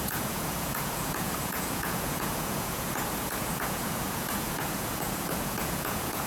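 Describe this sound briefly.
Pileated woodpecker pecking and chiseling into a tree trunk while foraging.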